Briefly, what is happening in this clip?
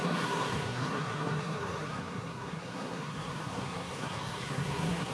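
Steady low rumble of distant road traffic.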